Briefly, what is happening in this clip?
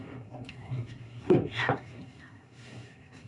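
Hands working raw meat through a wet chermoula marinade in a plastic basin: irregular wet squelching and sloshing as the pieces are rubbed and turned.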